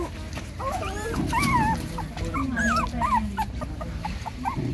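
Young puppies whimpering, a stream of short high squeaks that rise and fall in pitch, several a second and at times overlapping.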